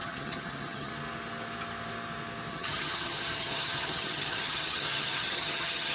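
A low steady hum, then about two and a half seconds in, food sizzling in a hot pan starts suddenly and grows louder.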